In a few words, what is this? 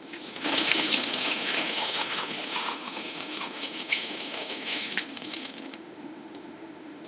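water tap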